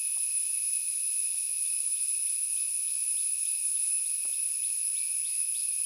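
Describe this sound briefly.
Steady, shrill chorus of insects droning at several pitches at once.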